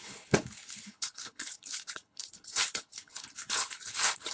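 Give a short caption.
A foil trading-card pack being torn open and crinkled.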